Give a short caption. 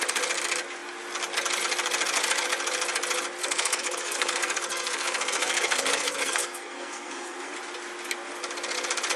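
Flat chisel cutting and smoothing a spinning wooden workpiece on a foot-powered spring pole lathe, a fast rattling hiss of the cut.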